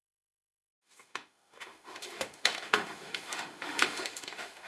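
Cables being handled and plugged into the base of a 3D printer: soft rustling and handling noise with several sharp plastic clicks, starting after about a second of silence.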